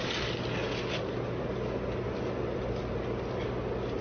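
A steady low hum throughout, with soft rustling of chopped raw cabbage in the first second or so as hands work ground beef into it.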